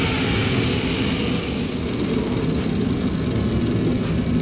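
Handheld angle grinder spinning down right at the start, after cutting the sheet-metal cab corner. Then a steady low mechanical rumble, with a few light clicks of metal handling.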